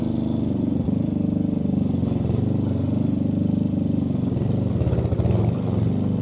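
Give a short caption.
Petrol lawn mower pull-started.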